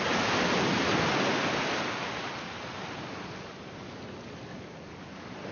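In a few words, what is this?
waves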